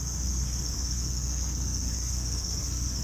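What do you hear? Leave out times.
A chorus of cicadas buzzing steadily in a high, finely pulsing drone, over a steady low rumble.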